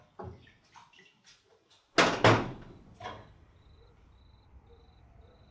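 Light footsteps and knocks, then a door slammed shut a little over one and a half seconds in, banging twice in quick succession, with a weaker thud just after. It is followed by a low steady hum with a faint high chirp repeating about twice a second.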